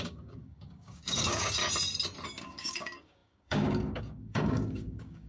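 Steel hand tools clattering and clinking against each other. Then come two heavy metal-on-metal strikes about a second apart, each ringing and dying away slowly.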